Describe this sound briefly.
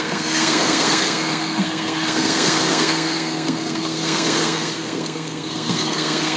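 Mercury 650 two-stroke outboard motor running on a boat under way.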